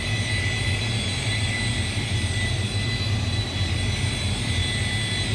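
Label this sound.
machine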